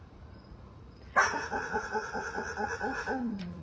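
A young dog making an odd stuttering vocalization: a run of rapid pulses, about five or six a second, lasting about two seconds and dropping in pitch at the end.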